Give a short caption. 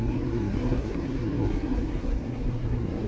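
Aprilia RSV4 1100 Factory's V4 engine running at a steady, light cruise in sixth gear at about 55 mph, with wind rushing over the microphone.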